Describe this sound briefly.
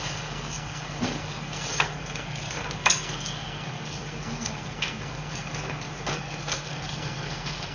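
Chopsuey vegetables cooking in a pan on a gas stove: a steady low rush with faint sizzling, and a few light clicks and taps scattered through.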